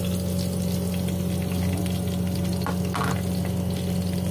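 Sliced onion and garlic sizzling gently in hot oil in a metal pot, over a steady low hum. A utensil clicks sharply against the pot at the start and twice about three seconds in.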